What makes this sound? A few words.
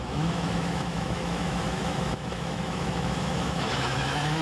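race car engine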